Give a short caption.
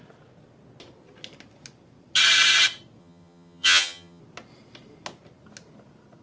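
Hand tools at work on the engine: three sharp mechanical noises.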